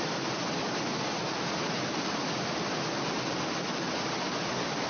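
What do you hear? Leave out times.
Waterfall in full flow plunging into a rock pool, a steady rushing of water.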